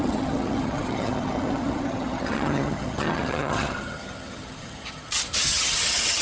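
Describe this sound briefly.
Laser cutting machine running while it cuts acrylic: a low steady hum.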